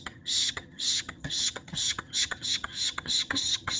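A person making rhythmic hissing mouth sounds, short sharp bursts about two a second, like a beatboxed hi-hat.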